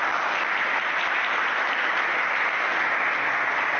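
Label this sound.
applause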